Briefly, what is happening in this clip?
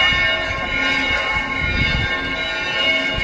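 Church bells pealing: a dense, steady ringing of many tones at once that swells and fades, over an irregular low rumble.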